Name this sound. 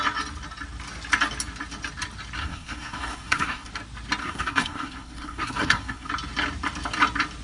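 exhaust gasket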